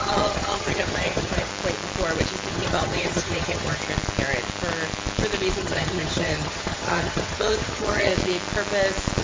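Speech, heard through a dense, steady crackle of clicks.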